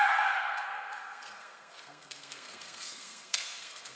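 A kendo fighter's drawn-out kiai shout, held on one pitch and fading away over the first second or so. About three and a half seconds in comes one sharp knock.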